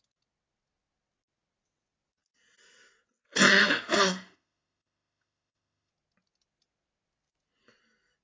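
A man clearing his throat with two short, loud coughs in quick succession about three seconds in.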